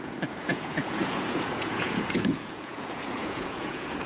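Water sloshing and lapping against a kayak, with small clicks and knocks of handling on board and one brief thump about two and a half seconds in.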